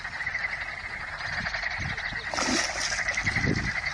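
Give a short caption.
Frogs calling in a steady, rapidly pulsing trill chorus, with low knocks and rumbles underneath.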